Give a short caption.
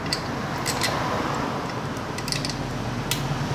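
Scattered small metal clicks and taps as a bolt and steel bracket are handled and fitted to a motorcycle's exhaust mount.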